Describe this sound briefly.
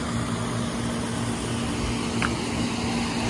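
Outdoor air-conditioner condenser unit running, a steady low hum from the compressor under the whoosh of its fan.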